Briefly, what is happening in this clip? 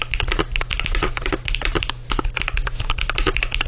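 Fast continuous typing on an Iqunix EZ63 keyboard with Gateron Jade Pro magnetic Hall-effect switches, PBT Cherry-profile keycaps and an aluminium case: a dense run of keystroke clacks, broken by a few short pauses.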